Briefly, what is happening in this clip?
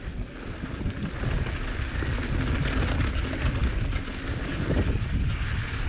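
Wind rushing over the microphone during a downhill ride, with rough rolling noise underneath.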